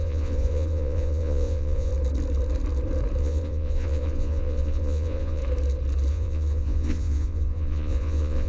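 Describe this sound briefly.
Steady rumble of wind buffeting an action camera's microphone as an electric mountain bike rides a gravel track, with the clatter and rattle of the tyres and bike over loose stones.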